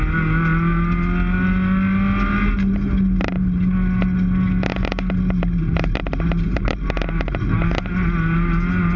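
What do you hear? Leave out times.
Rally car's engine heard from inside the cockpit at full stage pace, its pitch climbing and dropping again and again through gear changes and braking.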